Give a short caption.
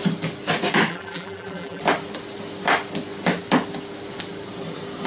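Pieces of card and paper being handled and laid down on a cutting mat: a series of short paper rustles and light taps.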